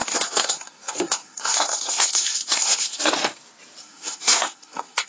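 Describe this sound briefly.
Trading card box and foil pack wrappers being opened and handled by hand.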